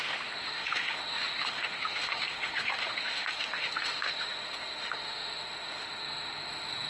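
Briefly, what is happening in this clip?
White-tailed deer wading in a shallow creek, its hooves splashing and sloshing in the water with each step.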